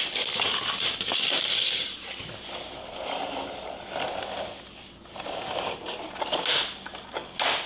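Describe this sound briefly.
Small diecast toy cars clicking and clattering against each other, the hard floor and a plastic carrier case as they are handled and loaded, in irregular bursts.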